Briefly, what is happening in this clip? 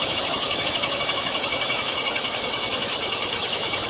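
Dnepr MT9 sidecar motorcycle's flat-twin engine running steadily as the bike is ridden.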